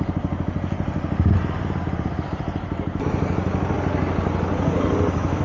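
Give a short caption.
Yamaha MT-15's single-cylinder engine heard from the rider's seat, revving up and easing off in several swells while riding.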